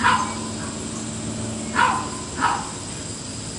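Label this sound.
dog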